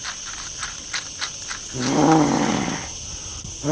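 A low, rough growling voice sounds twice: about two seconds in, then again just before the end. Faint clicks come before it.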